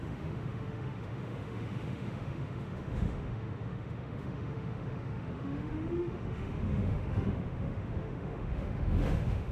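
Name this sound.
subway train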